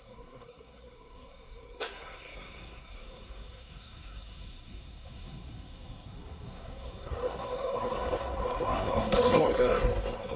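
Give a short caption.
Diesel railcar of the Diakopto–Kalavryta rack railway approaching along the track.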